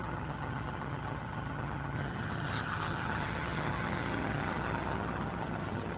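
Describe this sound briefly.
1963 Flxible Fishbowl bus's engine idling steadily.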